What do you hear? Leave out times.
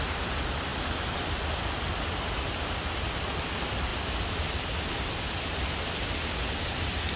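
Artificial rock waterfall.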